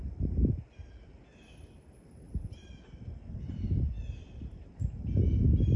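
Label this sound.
bird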